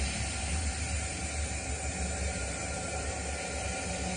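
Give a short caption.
O gauge model tank locomotive and coaches running along the track.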